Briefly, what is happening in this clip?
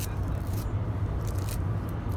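Steady low engine and road rumble inside a moving bus, with a few short crackles of clear tape being peeled off a plastic seat back.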